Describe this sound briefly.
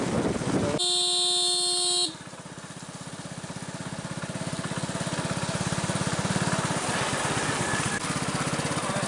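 Motor vehicle running with dense engine and road noise.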